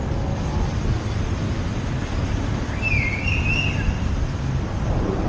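Steady low rumble of wind on the microphone and wet-road traffic noise while riding a bicycle, with a high squeal about two and a half seconds in lasting under a second and a shorter squeal near the end.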